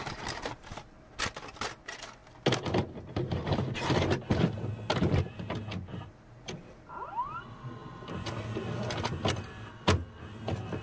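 A busy run of mechanical clicks and knocks over a whirring noise, with a short rising glide about seven and a half seconds in and one loud sharp knock near the end.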